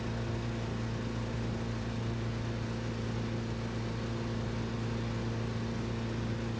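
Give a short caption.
Tow boat's engine running at a steady speed, a constant hum heard from aboard the boat, with a steady rushing of wake and wind over it.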